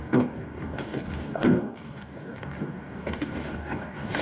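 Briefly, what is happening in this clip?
Metal latch bar on a wooden door being worked by hand: irregular knocks, clacks and rattles.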